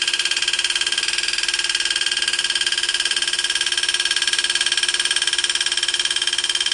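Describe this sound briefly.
Enset pneumatic engraving handpiece driving a graver through metal, a rapid, even buzzing pulse as the flare-cut line is engraved.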